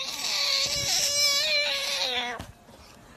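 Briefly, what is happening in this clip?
A cat yowling in a long, wavering growl-yowl with ears pinned back, a defensive warning.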